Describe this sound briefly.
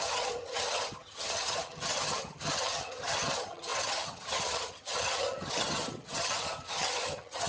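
Two-man crosscut saw cutting through a log on a wooden sawbuck, pulled back and forth by hand.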